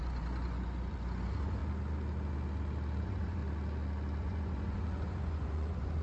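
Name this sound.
diesel engine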